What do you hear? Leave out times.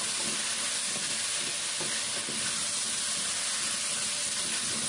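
Chicken and potato pieces sizzling in oil and soy sauce in a wok, a steady hiss as the sauce is cooked down until dry.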